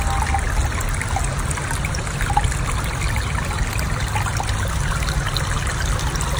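Small woodland brook trickling steadily over rocks. A short held chime-like tone cuts off about half a second in.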